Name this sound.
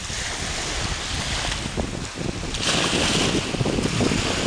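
waves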